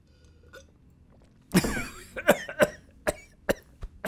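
A man coughing after a gulp of drink: one long harsh cough about two seconds in, then a string of short coughs, two or three a second.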